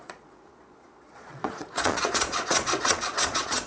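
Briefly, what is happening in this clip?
Metal hand plane, its sole freshly waxed with candle, worked rapidly back and forth on a wooden shooting board.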